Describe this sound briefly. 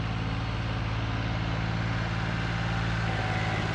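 International 275 compact tractor's engine running steadily under a front-end loader.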